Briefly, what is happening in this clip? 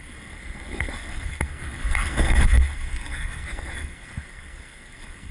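Snowboard sliding and scraping over snow.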